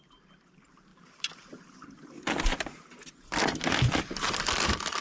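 Handling noise in a small fishing boat: after a short quiet spell and a single click, two stretches of rustling and knocking as gear is moved about.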